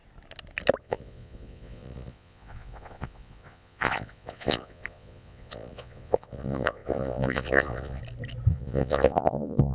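Pool water splashing and gurgling as a phone is dipped and held underwater, heard at and below the water surface, with scattered sharp knocks and a muffled low rumble building in the second half.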